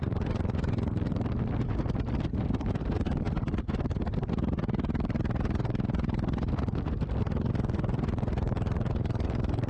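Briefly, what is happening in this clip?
Exhaust of a Yamaha XT660X's single-cylinder four-stroke engine, running steadily and heard close to the exhaust outlet.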